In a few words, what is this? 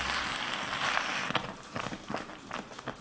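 sieve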